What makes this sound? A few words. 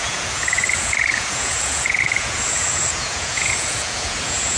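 frog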